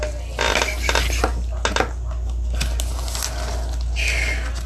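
Gloved hands handling a trading card in a clear plastic holder: scattered crinkling and light plastic clicks, over a steady low hum.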